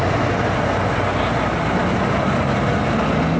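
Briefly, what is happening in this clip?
Blue Bird CSFE bus engine pulling away: a steady low running note.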